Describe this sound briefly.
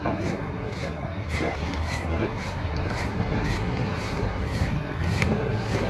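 Outdoor ambience: a steady low rumble with faint, indistinct voices and scattered small clicks.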